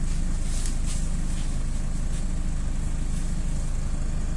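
MAZ-206 city bus under way, a steady low engine and road drone heard from inside the passenger cabin.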